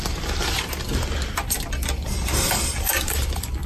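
Low steady hum with scattered light clicks and handling noise, then a sharper click about three seconds in as a plastic key card is pushed into a cabin door's card lock.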